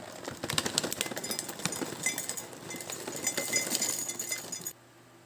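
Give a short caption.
Granola poured from a pouch into an empty glass mug: many small dry pieces click and rattle against the glass.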